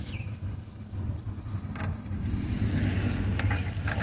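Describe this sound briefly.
Gloved hands handling bolts at a car's engine torque mount: scattered small metal clicks and clinks with glove rubbing, over a steady low rumble.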